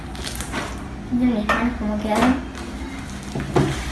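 Pink slime being gathered up and pressed against a wooden tabletop by hand, making about half a dozen short, sticky smacks.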